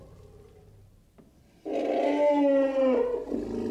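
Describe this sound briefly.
Two drawn-out animal calls over a low steady hum.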